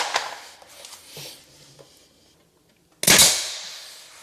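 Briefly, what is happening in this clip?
Pneumatic nail gun firing nails into wooden brick-molding trim at the base of a vanity cabinet.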